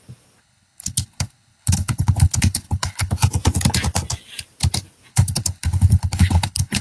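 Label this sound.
keyboard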